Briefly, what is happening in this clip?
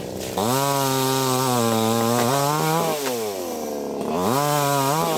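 HP 60cc two-stroke gasoline chainsaw cutting through a mango tree branch, revved up in four bursts and dropping back toward idle between them.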